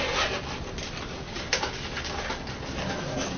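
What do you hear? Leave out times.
A clear plastic zippered package being handled, with scattered crinkles, rustles and clicks of the plastic.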